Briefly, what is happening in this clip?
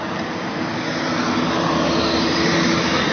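Steady engine and road noise of a motor vehicle travelling on a highway.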